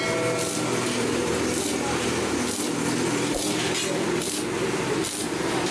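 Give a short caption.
Stick-welding arc crackling and sizzling steadily as an electrode welds a joint in square steel tubing.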